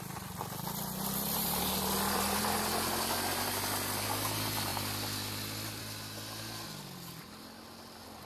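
110cc quad bike engine revving up, running at high revs for a few seconds, then easing off with falling pitch and fading about six to seven seconds in.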